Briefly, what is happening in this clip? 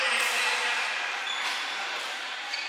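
A badminton rally.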